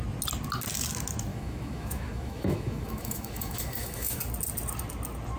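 Hands handling plants and a small ceramic planter: light clicks and leaf rustling, with one sharp knock about two and a half seconds in, over a low steady hum.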